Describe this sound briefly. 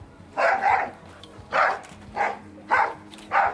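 A dog barking repeatedly at a decoy in a bite suit.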